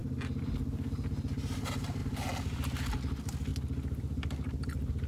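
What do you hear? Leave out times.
Car engine idling, a steady low hum heard from inside the cabin, with close chewing and small clicks of someone eating a burger.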